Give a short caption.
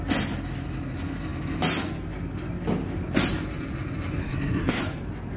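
Automatic broom-stick threading machine running its cycle.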